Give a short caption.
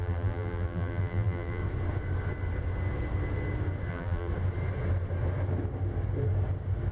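Amtrak passenger train running along the line, heard from inside the rear car.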